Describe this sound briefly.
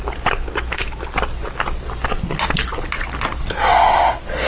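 Chopsticks clicking and scraping against a metal pot and a rice bowl as pork kimchi stew is served.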